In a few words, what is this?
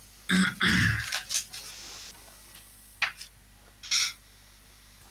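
throat clearing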